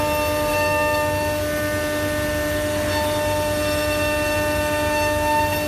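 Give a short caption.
Holztek CNC door hinge-boring and lock-mortising machine's router spindle cutting into the edge of a wooden door leaf: a steady whine of several held tones, with a higher tone coming and going as the cutter works.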